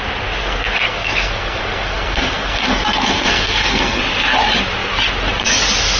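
A metal spoon scraping and clinking against a steel saucepan as minced mutton is stirred over a gas flame, with soft sizzling underneath. The scrapes come thickest in the middle, and one sharper clink near the end is the loudest.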